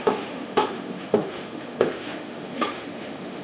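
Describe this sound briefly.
Light taps and a short scrape of a stainless steel mixing bowl and utensil as whipped egg whites are scraped out of it into another bowl.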